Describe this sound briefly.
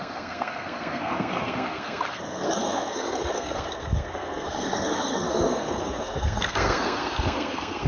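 Small waves lapping at the water's edge, a soft wash of water that swells and eases.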